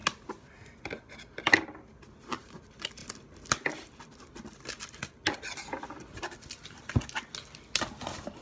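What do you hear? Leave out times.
Plastic shrink wrap being torn and peeled off a cardboard box: irregular crinkling and tearing with many sharp clicks.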